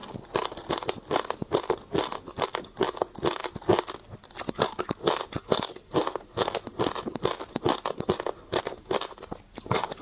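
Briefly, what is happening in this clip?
Passion fruit seeds crunching and crackling close to a clip-on microphone: a dense, rapid run of small sharp clicks, like seeds being chewed and handled.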